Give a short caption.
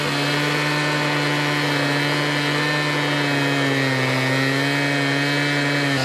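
Hilti gas-powered two-stroke cut-off saw running at high speed as its abrasive disc grinds through a steel railroad rail.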